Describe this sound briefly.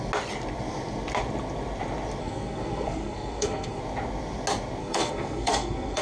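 Slotted metal spoon knocking against a stainless steel stock pot while curry is stirred: a few scattered clinks.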